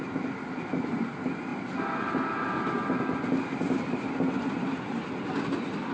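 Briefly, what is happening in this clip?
E501-series electric train running along the track, heard from inside the cab: a steady rumble of wheels on rail with the clickety-clack of rail joints.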